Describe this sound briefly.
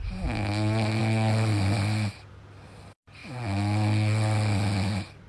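French bulldog puppy snoring in its sleep.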